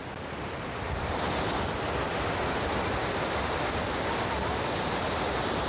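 Mountain stream rushing over rocks: a steady rush of water that swells a little about a second in.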